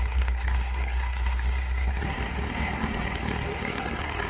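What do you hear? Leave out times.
Cessna 172's piston engine and propeller running at idle as the plane taxis, heard from outside the cabin.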